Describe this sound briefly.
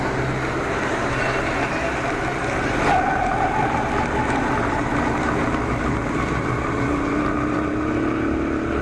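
Motorcycle engine running while riding along a road, over steady wind and road rumble.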